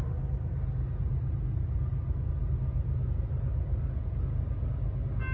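Multi-tone train air horn from a train out of sight. One chord cuts off right at the start, a steady low rumble carries on, and a higher-pitched horn chord starts again shortly before the end.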